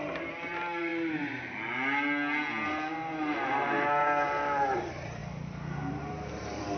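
Cream-coloured French-breed calves on a truck bed mooing repeatedly: a string of long calls, each rising and then falling in pitch.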